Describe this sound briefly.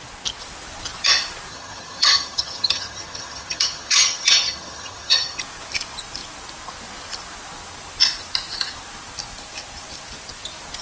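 Eating sounds.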